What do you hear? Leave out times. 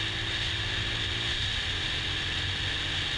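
Motorcycle engine running under way, heard from the rider's seat.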